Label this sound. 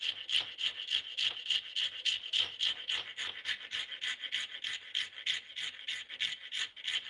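file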